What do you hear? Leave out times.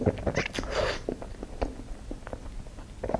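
Close-miked eating sounds of soft cream cake: wet smacking and chewing, with a metal spoon scooping into the cake.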